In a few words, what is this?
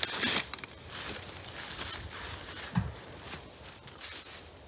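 leaves rustling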